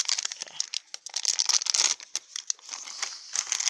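A shiny plastic blind bag crinkling in irregular bursts as it is handled and torn open.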